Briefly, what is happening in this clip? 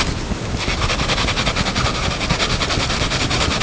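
Pencil graphite scratching faintly on lined notebook paper in many quick, short sketching strokes: the rapid searching-for-line way of drawing.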